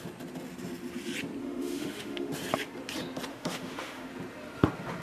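Knife chopping and scraping garlic cloves on a cloth-covered table: short scrapes and light taps, with a sharper knock near the end, over a faint steady hum.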